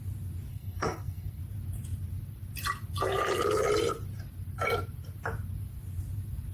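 Hydrochloric acid poured from a glass bottle into a glass measuring cylinder: a short, faint trickle of liquid about three and a half seconds in, with a few light clinks and taps of glassware around it.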